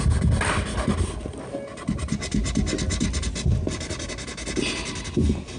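Felt-tip marker scratching over cardboard in quick, irregular strokes as checkerboard squares are coloured in, with a few soft thumps.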